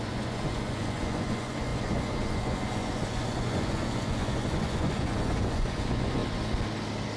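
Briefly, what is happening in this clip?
John Deere 8770 four-wheel-drive tractor's diesel engine running steadily under load, pulling an anhydrous ammonia applicator through the soil.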